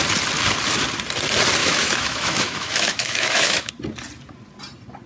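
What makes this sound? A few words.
paper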